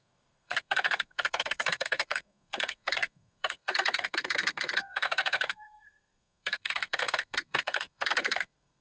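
Computer keyboard typing: quick runs of keystrokes in bursts, broken by short pauses.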